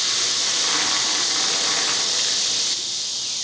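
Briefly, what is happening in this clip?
Cicadas chorusing.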